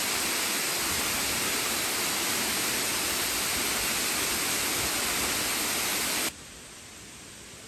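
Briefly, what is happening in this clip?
Waterfall cascading down a shale gorge: a steady rush of falling water.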